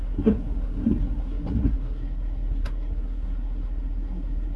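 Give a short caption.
Vehicle engine idling steadily, a low hum heard from inside the cab.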